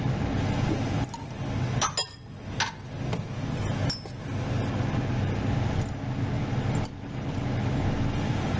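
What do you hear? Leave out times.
A salt and pepper grinder grinding in long rough stretches.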